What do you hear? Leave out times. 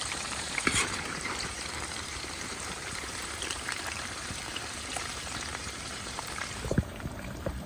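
Hot fat sizzling in a large wok as fried lamb pieces are lifted out with a wire skimmer, dripping.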